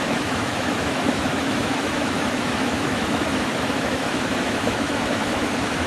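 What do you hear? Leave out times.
Waterfall.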